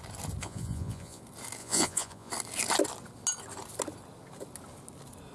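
Stones knocking and clinking together as a bare hand rummages through them in a muddy meltwater rivulet, with wet squelching of mud and water. The sharpest knocks come in a cluster between about one and a half and three and a half seconds in.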